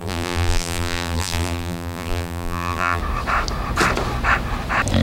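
English bulldog panting: a quick, even run of short breaths, about three a second, starting about halfway through.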